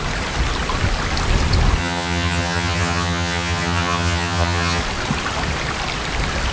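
A small stream running: a steady rush of water with scattered little splashes, over a low rumble.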